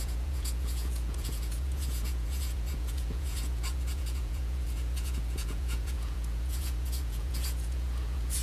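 Felt-tip marker writing on paper: a faint run of short strokes, growing louder near the end. A low steady hum sits underneath.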